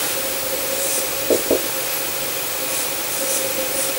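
Marker pen writing on a whiteboard: faint scratchy strokes, with two short taps about one and a half seconds in.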